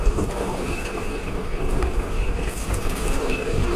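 Boat motor running steadily at trolling speed: a low, even drone with a faint constant hum.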